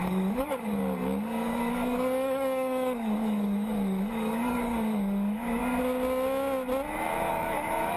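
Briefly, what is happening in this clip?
Formula Student race car engine heard from onboard, its pitch rising and falling again and again as the car accelerates and slows through a run of tight corners.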